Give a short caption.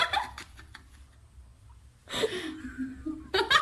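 People laughing in bursts.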